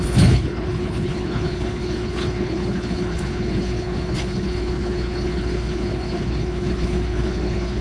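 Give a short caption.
Steady hum inside a Toyama Chiho Railway streetcar standing still, with a constant mid-pitched tone over a low rumble.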